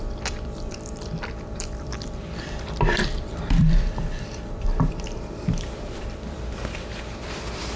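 A person chewing instant noodles, with scattered small mouth clicks. A louder low thud about three and a half seconds in is the loudest sound, followed by a couple of softer knocks.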